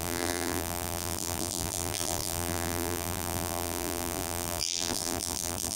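Rainbow lorikeet's claws clicking faintly on a laminate floor as it hops about, in two quick runs of ticks. The second run opens with a short scratchy burst.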